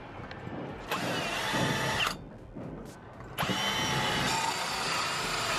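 Power drill running in two bursts: about a second of running starting a second in, a short pause, then running steadily again from about three and a half seconds on, with a high whine over the noise.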